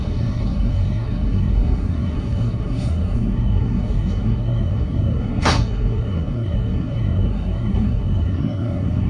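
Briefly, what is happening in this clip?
Steady low rumble of a VIRM double-deck electric train running, heard inside the driver's cab, with a few scattered clicks.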